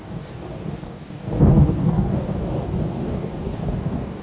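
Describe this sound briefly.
Thunderstorm.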